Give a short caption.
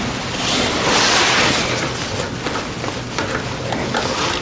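Close-up handling of a small glass dropper bottle.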